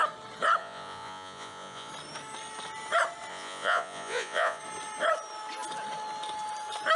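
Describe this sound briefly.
Small terrier barking repeatedly: about ten short, sharp barks in irregular bunches.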